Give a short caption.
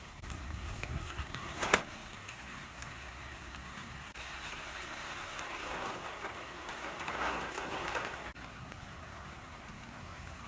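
A steady bubbling hiss from a pot of water boiling over a wood fire, with a few light knocks.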